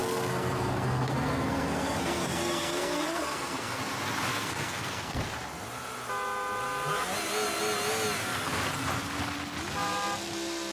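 Cars speeding past with engine and road noise, overlaid with car horns honking: a held chord-like blast about six seconds in and a shorter one near the end. The sound cuts off abruptly just before the end.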